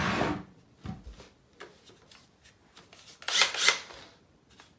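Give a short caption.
Hard plastic Milwaukee M18 battery and charger handled on a wooden tabletop: irregular clicks, knocks and scraping as the battery is taken off the charger and set down on the wood.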